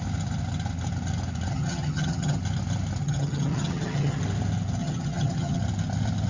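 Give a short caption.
Fox-body Ford Mustang's engine idling loudly and steadily with a deep exhaust note.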